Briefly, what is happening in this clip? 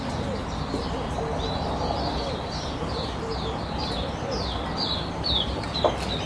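Birds chirping in quick repeated high notes, with a few sharp clicks scattered through.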